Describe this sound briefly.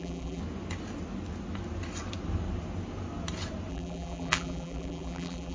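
Small plastic spatula tapping and scraping against a miniature aluminium bowl while mixing dough, giving scattered sharp clicks, about half a dozen of them louder than the rest. A steady low hum runs underneath.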